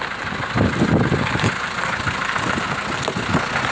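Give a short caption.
A vehicle's engine running while it drives along, with irregular low rumbles and thumps.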